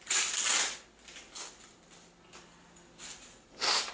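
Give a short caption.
Gift wrapping paper being torn and rustled in a series of short bursts as a present is unwrapped.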